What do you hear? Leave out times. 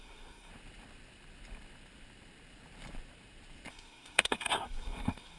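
Footsteps through dry leaf litter and brush.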